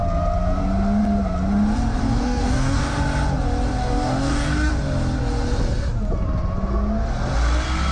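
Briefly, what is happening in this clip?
Turbocharged Lexus IS300 straight-six heard from inside the cabin, revving up and down hard during a drift run with bursts of tyre squeal.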